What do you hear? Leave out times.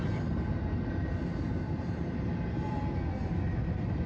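Long freight train of double-stacked container cars passing, a steady low rumble throughout, with a few whinnies from mares and foals on top.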